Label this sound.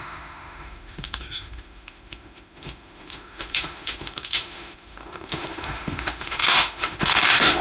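packaging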